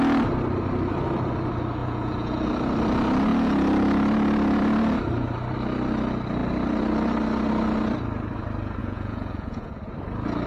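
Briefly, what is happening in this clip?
Off-road vehicle's engine running hard.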